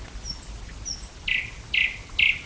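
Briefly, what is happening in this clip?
Nightingale singing in separate phrases of loud repeated notes and fast trills, with pauses between them.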